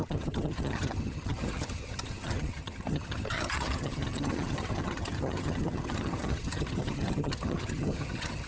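Electric mountain bike ridden fast over a rough trail: wind buffeting the microphone over a steady rattle and many short knocks from the bike and tyres on the ground.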